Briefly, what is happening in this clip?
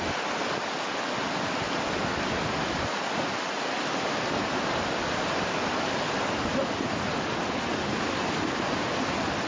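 River water rushing steadily over a low weir.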